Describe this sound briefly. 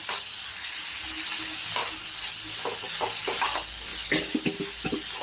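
Chopped, freshly washed green beans sizzling in hot oil in a kadai, with a metal spoon scraping and clicking against the pan as they are stirred.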